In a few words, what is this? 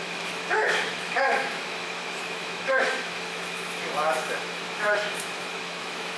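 dog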